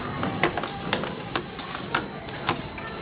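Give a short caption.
Automated production machine for steel ball-bearing bed drawer slides running.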